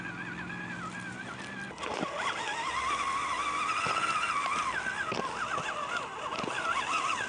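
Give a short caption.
Electric drive motor and geartrain of a 1/10-scale RC rock crawler whining as it drives over gravel.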